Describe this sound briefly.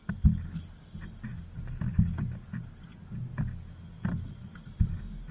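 Irregular knocks and thumps on a small aluminium fishing boat's hull and deck as people move about and handle gear, over a steady low rumble.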